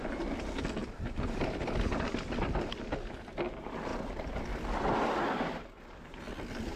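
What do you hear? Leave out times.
Mountain bike riding over a rough, rocky trail: a continual clatter and rattle of tyres and bike over rocks and roots, with wind buffeting the microphone.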